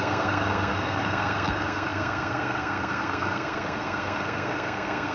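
A 1970s Email exhaust fan running steadily with its cover off: a continuous whir of air with a steady motor hum in several tones. A single sharp click about a second in.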